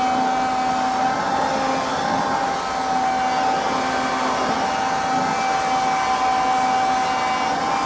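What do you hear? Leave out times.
Handheld vacuum cleaner running steadily with a constant whine, its nozzle drawn through a cat's fur.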